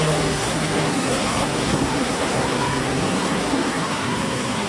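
Small waves washing up onto a sandy beach: a steady, even rush of surf.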